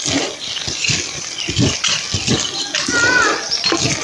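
Wooden spoon stirring thick cooked cracked-grain porridge in a metal pot, with scattered scrapes and two dull knocks about two seconds in. A short high-pitched call is heard about three seconds in.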